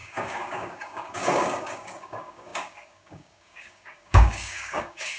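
Frozen food packs going into a freezer, with rustling and small clicks, then the freezer door shut with a heavy thump about four seconds in.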